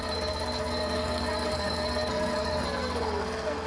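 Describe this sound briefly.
Milling machine cutting 6082-T6 aluminium with an end mill, the spindle running with a steady whine.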